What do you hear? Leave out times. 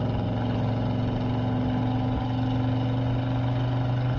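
Pickup truck engine running as it tows a loaded trailer down the road, with steady tyre and road noise.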